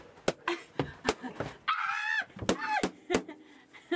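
Party balloons burst one after another with a knife: a quick, uneven series of sharp pops, about seven in four seconds.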